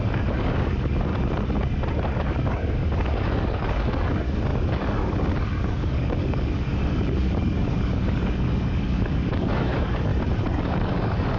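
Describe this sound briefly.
Harley-Davidson Iron 883's air-cooled V-twin engine running steadily while riding, under heavy wind buffeting on the microphone.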